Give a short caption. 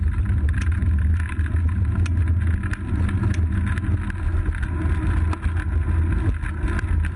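Steady, heavy low rumble of wind buffeting and road vibration picked up by a GoPro Hero 2 mounted on a moving road bicycle's seat post.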